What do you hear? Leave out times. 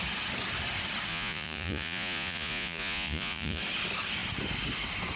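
Steady rumble and clatter of a ride-on miniature railway train rolling along the track, with irregular short knocks from the wheels on the rails.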